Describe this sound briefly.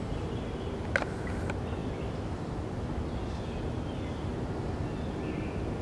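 Outdoor background: a steady low rumble with a faint hum, and scattered short, faint bird chirps.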